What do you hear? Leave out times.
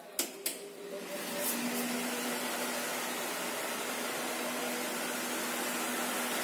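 A few clicks.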